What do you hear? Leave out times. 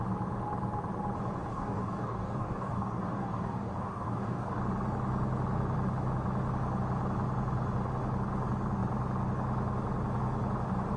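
Piper PA-46 Malibu's piston engine and propeller running at low taxi power, heard inside the cockpit as a steady drone.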